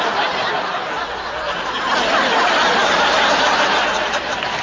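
Studio audience laughing: a sustained laugh of many voices that eases slightly and then swells again about halfway through.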